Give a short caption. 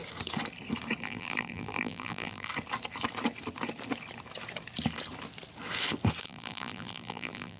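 Close-miked eating of a cooked black tiger shrimp head: wet sucking and mouth sounds as he eats from the head, with the shell crackling and clicking as it is pulled apart.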